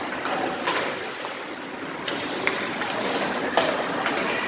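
Ice hockey play in a rink: skates scraping on the ice, with a few sharp clacks of sticks on the puck.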